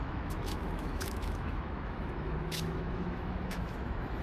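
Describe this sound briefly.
City street ambience: steady traffic noise with a low rumble from the avenue, and scattered sharp clicks and crackles throughout.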